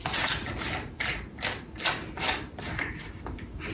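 Hard plastic parts of a flea trap handled and twisted together: a string of faint clicks and scrapes as the pumpkin-shaped cover is fitted and tightened.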